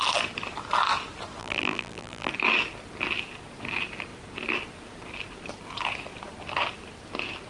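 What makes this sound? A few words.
eating bread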